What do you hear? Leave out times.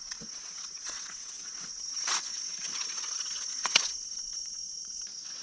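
Footsteps crunching and rustling through dry leaf litter.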